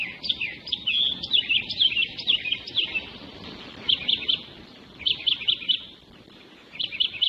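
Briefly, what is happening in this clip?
Wild songbirds singing: phrases of quick, repeated down-slurred notes, several in a row, broken by short pauses, over a faint low background rumble.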